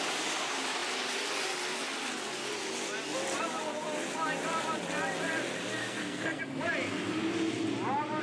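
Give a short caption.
Pack of dirt-track modified race cars running at speed, their engines rising and falling in pitch as they rev through the turns and pass by.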